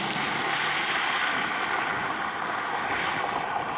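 A car's engine hum fading within the first second as it drives off along a rural road, under a steady rushing hiss of the storm.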